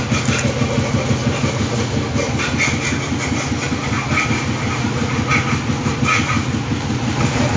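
Steady low rumble of a running engine with a fast, even flutter. Over it come a few faint, short scrapes as small fish are cleaned against a boti blade.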